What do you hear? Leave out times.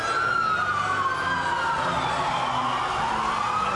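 Several emergency-vehicle sirens wailing at once, their rising and falling pitches overlapping one another, over a low steady rumble.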